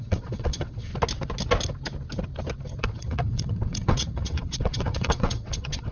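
Irregular metallic clicking and clinking from a wrench on the crankshaft bolt as a 1KZ-TE turbodiesel is turned over by hand to check the timing marks, with a few louder knocks.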